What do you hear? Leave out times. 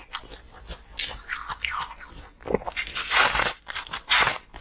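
A person biting and chewing ice close to the microphone.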